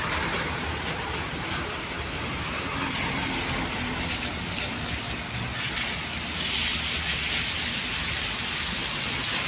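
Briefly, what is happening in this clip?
Steady outdoor noise of trucks and road traffic.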